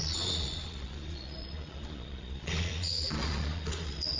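Basketball bouncing on a hardwood gym floor, a few dribbles in the second half, echoing in a large hall over a steady low background rumble.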